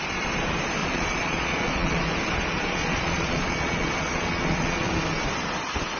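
Electric angle grinder running at speed, its disc grinding a small metal part held against it with a steady high whine over the rasp of the grinding.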